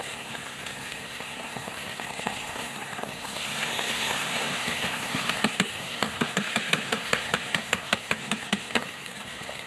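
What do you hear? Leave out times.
Food frying in a lidded pan over a campfire.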